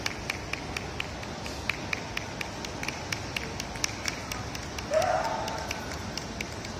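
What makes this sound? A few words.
clicking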